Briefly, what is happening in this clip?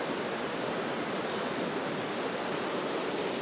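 Fast-flowing river water rushing steadily over a riffle.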